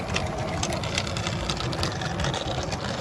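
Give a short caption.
A battery-powered 16mm-scale model train rolling along garden-railway track: a low rumble of wheels with many small clicks over the rail joints. It grows louder as the carriages pass close by.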